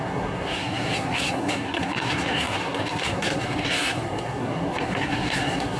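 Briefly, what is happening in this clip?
A sheet of origami paper being folded and creased by hand: soft rustling and sliding, with brief crisp strokes at irregular intervals as fingers press and run along the folds.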